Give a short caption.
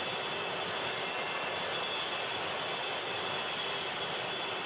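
Steady machine noise: an even rushing hum with two faint, steady high whines on top.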